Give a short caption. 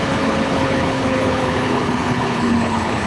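Cabin noise of a moving LiAZ 5292.22 city bus.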